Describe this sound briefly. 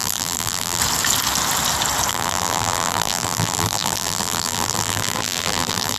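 Eggs frying in hot fat in a metal tin over a campfire: a steady sizzle with sharp pops and crackles of spitting fat.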